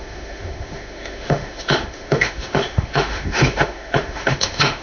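A metal fork and a boiled pork joint knocking against a plastic cutting board as the meat is handled: about a dozen sharp, irregular taps, starting about one and a half seconds in.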